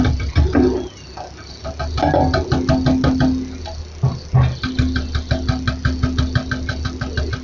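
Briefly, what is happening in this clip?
Rapid small clicks and taps, with a few louder knocks, as a tool is worked down into a glass jar packed with burned filter ash and foils.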